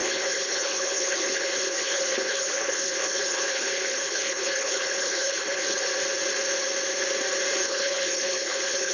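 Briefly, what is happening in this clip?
John Deere 9500 combine harvester running steadily, with a constant mechanical whine and hiss.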